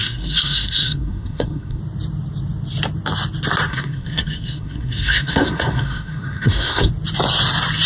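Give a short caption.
Paper scraps torn by hand and handled, tearing and rustling in several short spells, with a few light knocks on the cutting mat.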